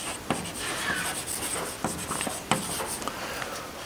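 Chalk writing on a blackboard: faint scratching strokes with a few sharper taps as a word is written.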